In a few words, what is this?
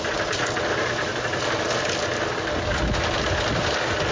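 cement mixer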